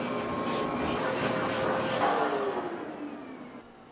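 Red canister vacuum cleaner running on carpet, then switched off about two seconds in: its motor whine falls in pitch and fades as it spins down.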